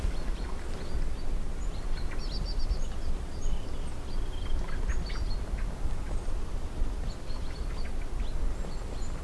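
Wind buffeting the microphone in a low, uneven rumble, with faint short bird chirps over it. The rumble drops away near the end.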